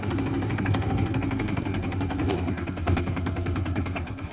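Three-wheeler auto-rickshaw goods carrier's engine idling with a fast, even chugging that fades near the end.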